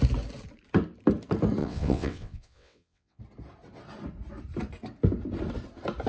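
Cardboard packaging being handled: irregular scraping and rubbing with several sharp knocks as hands shift the box flaps and inserts. The sound drops out completely for a moment around the middle.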